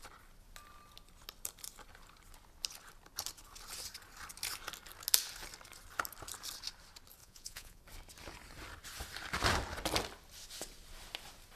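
Walnut shells and dried husk being picked and broken apart by hand: irregular small cracks, crackles and crinkles of shell fragments, with one louder crunch about two-thirds of the way through.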